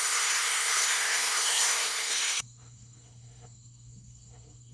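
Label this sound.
power tool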